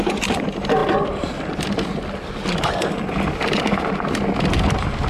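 Ibis Ripley 29er mountain bike rolling over a loose, rocky dirt trail: a steady crunch of tyres on gravel with many sharp clicks and rattles, over a low rumble of wind on the microphone.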